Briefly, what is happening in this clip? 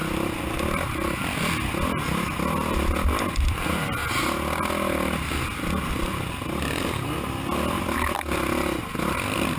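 Off-road dirt bike engine revving up and easing off over rough trail, with rattling from the bike and several sharp knocks as it hits bumps.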